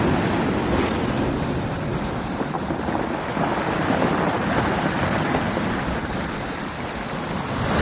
waves crashing off Portland Bill